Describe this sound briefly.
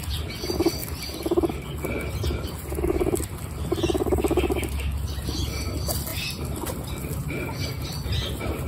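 A herd of guinea pigs munching carrot slices: a busy crunching and nibbling that comes in many short spells.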